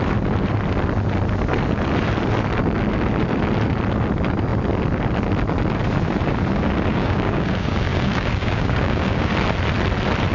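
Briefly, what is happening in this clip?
Small quadcopter's motors and propellers running steadily, heard through its onboard camera with the propeller downwash buffeting the microphone.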